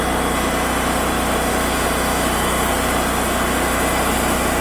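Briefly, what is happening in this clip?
Timber King 2000 bandsaw mill running steadily, its engine under load as the band blade cuts along a white willow log.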